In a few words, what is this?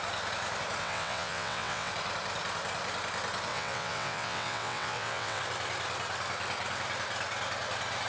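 motorcycle engine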